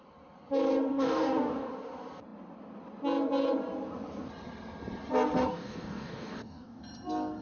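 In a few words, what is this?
train horn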